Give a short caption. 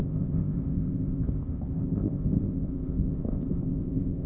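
Steady, low underwater rumble with faint gurgles: the sound-designed hum of an underwater intervention drone cruising through deep water.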